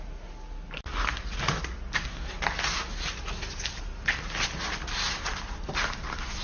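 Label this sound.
bag rustling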